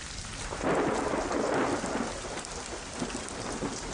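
Steady rain with a roll of thunder that swells about a second in and dies away over the next second or so.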